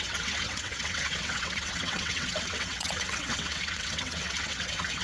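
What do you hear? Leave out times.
Water from a small outdoor water feature spilling and splashing steadily over its spout.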